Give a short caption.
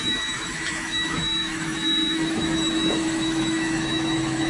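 Robot vacuum cleaner running.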